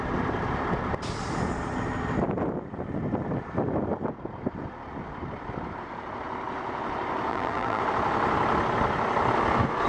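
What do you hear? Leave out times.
Cummins N14 diesel engine of a 1989 International F9370 semi truck running.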